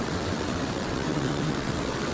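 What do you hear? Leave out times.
Steady rush of fast white-water rapids on the Seti River pouring around boulders.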